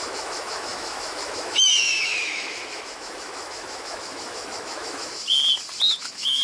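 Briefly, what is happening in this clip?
Wildlife ambience. A steady rushing noise.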